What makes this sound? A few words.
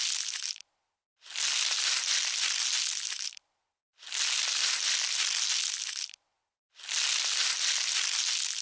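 plastic bag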